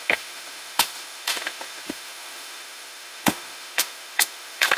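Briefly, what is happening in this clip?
Knife being batoned down through a stick of firewood to split kindling.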